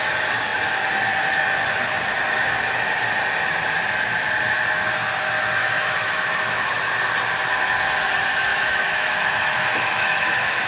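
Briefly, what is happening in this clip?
Model railway trains running on the layout.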